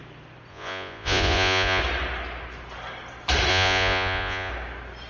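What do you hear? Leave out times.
Barbell loaded with bumper plates set back down on a rubber gym floor at the bottom of each Pendlay row rep.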